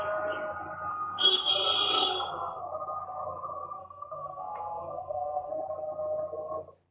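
A steady, slightly wavering pitched hum with several overtones that cuts off abruptly about seven seconds in. A brief, brighter higher sound rises over it about one and a half seconds in.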